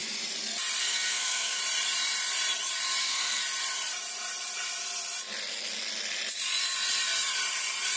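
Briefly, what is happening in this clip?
Angle grinder with a coarse flap disc grinding a TIG weld bead flush on a cast-aluminium wheel rim. The motor runs steadily, with louder grinding in several stretches as the disc is pressed to the metal.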